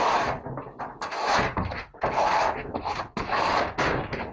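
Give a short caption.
Steel trowel scraping over fiberglass wall canvas wet with glue, in repeated sweeping strokes that press out the excess glue.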